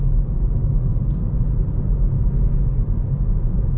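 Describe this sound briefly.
Cabin sound of a Hyundai i30 Fastback N-Line with its 1.4 T-GDi turbo four-cylinder and dual-clutch gearbox.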